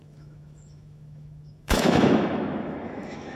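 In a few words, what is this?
rifle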